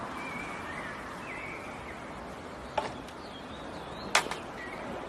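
Parts of an open sports car being handled, a body panel and a detachable steering wheel: two sharp clicks about a second and a half apart over steady outdoor street noise.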